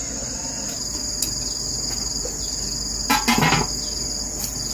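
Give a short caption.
Steady, high-pitched insect chorus of crickets.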